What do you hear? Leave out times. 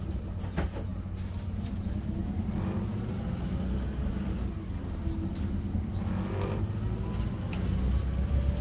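Interior sound of a Volvo B5RLEH hybrid bus on the move, its 4.8-litre diesel and integrated starter-alternator motor driving through an I-Shift gearbox: a steady low drivetrain hum with whines that rise and fall as the bus speeds up and slows. A few sharp clicks and rattles come through from the cabin.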